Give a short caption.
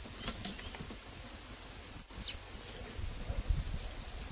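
Steady high-pitched insect chorus, crickets trilling continuously.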